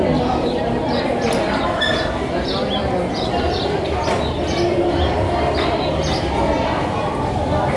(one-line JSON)
{"title": "Chigorodó, Chigorodó, Antioquia, Colombia - Colegio Laura Montoya en jornada escolar", "date": "2014-12-06 10:25:00", "description": "Students having break between classes in the Laura Montoya School.\nRecorder: Zoom H2n XY technique", "latitude": "7.66", "longitude": "-76.67", "altitude": "35", "timezone": "America/Bogota"}